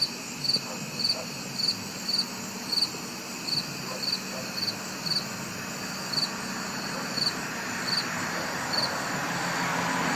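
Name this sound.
cricket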